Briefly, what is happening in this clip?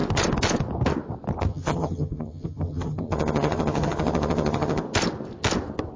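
Close automatic gunfire in a firefight.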